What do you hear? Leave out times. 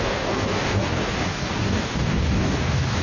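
Heavy rain pouring steadily, with thunder rumbling low underneath. The sound of the rain shifts abruptly several times.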